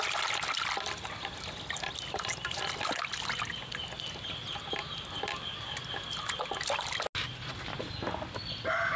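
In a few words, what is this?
rooster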